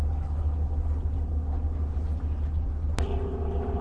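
Wind buffeting the microphone, a loud, steady low rumble. About three seconds in there is a sharp click, after which a steady hum of several tones joins the rumble.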